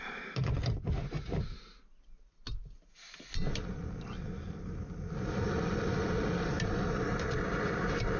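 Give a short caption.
A few sharp clicks and knocks from handling the cup and stove parts.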